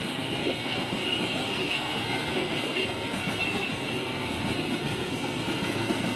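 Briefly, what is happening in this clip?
CC 206 diesel-electric locomotive and its train of flat wagons passing close by.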